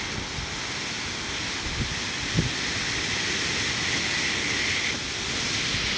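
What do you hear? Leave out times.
Enola Gaye EG18X smoke grenade hissing steadily as it vents smoke.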